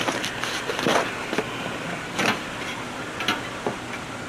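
A few light clicks and taps at uneven spacing, the sharpest about a second in, from things being handled and set down at close range.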